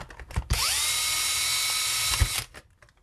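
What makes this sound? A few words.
drill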